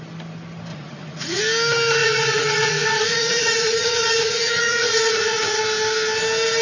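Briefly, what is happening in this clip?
Electric detail sander sanding a wooden rocking chair.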